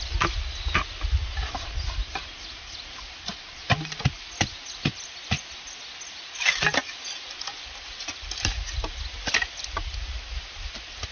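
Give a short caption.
Machete blade working bamboo strips: scattered sharp knocks of the blade on bamboo.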